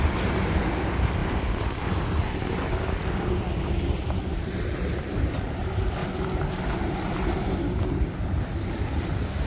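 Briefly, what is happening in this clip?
Small waves washing onto a coarse sand-and-shell beach, with steady wind buffeting the microphone as a low rumble.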